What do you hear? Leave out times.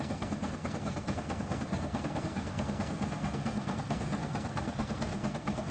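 Antique Case tractor engines working under load, pulling a gang plow: a steady, rhythmic engine beat.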